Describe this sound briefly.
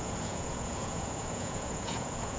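Insects trilling steadily, one unbroken high-pitched tone over a rushing background.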